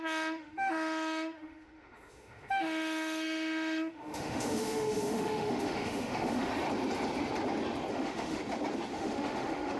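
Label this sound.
train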